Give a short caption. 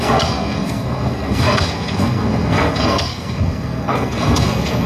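A pile-driving rig hammering ground piles into the earth.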